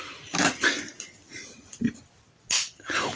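Hard plastic parts of a Power Rangers Megazord toy clicking and snapping as they are twisted into place during transformation. A handful of sharp clicks, the loudest nearly two and a half seconds in.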